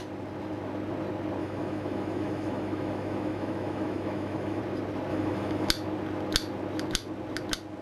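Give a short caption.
A 1950s metal door lever handle clicking sharply as it is worked and snaps back on its repaired return spring. About a dozen clicks come in three groups, over a steady background hum.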